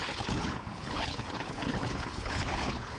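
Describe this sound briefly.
Rustling, knocking and clattering as trash and salvaged objects are handled and moved about, with many irregular clicks and knocks.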